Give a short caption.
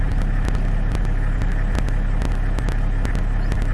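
Steady engine-like running hum with a strong low rumble, overlaid by many sharp clicks and crackles.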